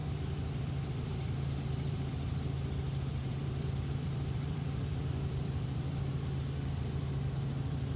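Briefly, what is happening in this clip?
Robinson R44 Raven II helicopter in cruise flight, heard from inside the cabin: its Lycoming IO-540 piston engine and rotor make a steady, unbroken drone with a low hum.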